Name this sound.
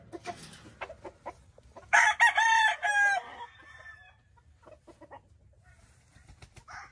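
rooster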